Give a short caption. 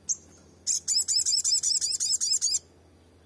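Olive-backed sunbird calling: one sharp high chip.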